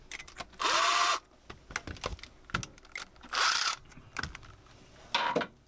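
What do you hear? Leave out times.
Hand tools on a Northern Lights diesel generator engine while the glow plug connection is undone: a run of quick metallic clicks like a ratchet wrench.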